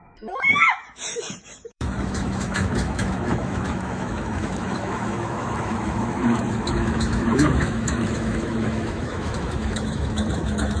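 A short, loud, high-pitched cry about half a second in. Then, from a sudden cut, a steady rushing noise of wind and lake water, with a low steady hum under it.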